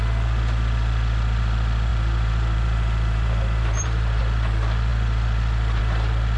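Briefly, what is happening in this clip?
Kubota L4701 compact tractor's diesel engine running steadily.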